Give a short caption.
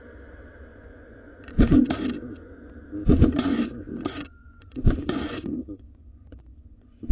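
Birds scuffling, flapping and knocking inside a wooden nest box as a rock pigeon confronts a barn owl.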